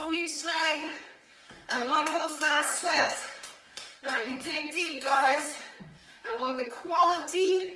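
Speech: a woman talking in short phrases with brief pauses between them.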